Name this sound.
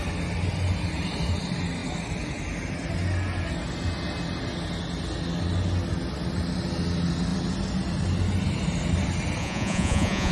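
jet aircraft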